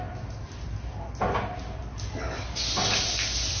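Water from the shower mixer's spout outlet, starting about three seconds in as a steady hiss once the flow is switched from the overhead shower to the spout.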